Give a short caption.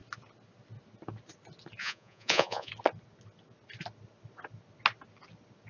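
Small plastic drill containers and an orange plastic funnel tray being handled, with short rattles of resin diamond-painting drills and scattered sharp plastic clicks.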